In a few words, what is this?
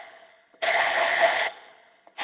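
air blowgun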